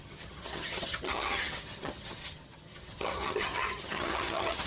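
A large printed cloth being unfolded and shaken out by hand, the fabric rustling and swishing in a few irregular bursts.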